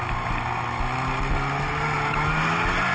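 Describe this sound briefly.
Snowmobile engine running along a trail, with scattered sharp knocks.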